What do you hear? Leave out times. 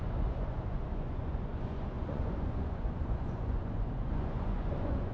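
Steady low rumble of road traffic passing on the elevated highway overhead and the street alongside.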